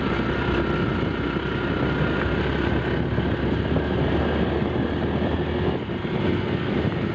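Motorcycle engine running steadily under way, mixed with a steady rush of wind over the microphone.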